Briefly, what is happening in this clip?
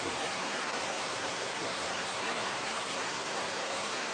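Steady, loud roar of Iguazu Falls.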